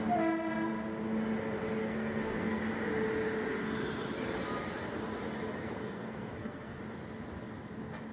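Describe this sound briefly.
A WAP-7 electric locomotive pulls out and rolls slowly past, with a steady electric hum over the rolling noise.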